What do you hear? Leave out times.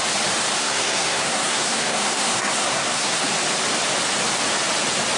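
Waterfall pouring down, a steady, unbroken rush of falling water.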